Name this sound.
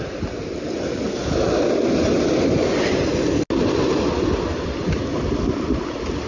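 ocean waves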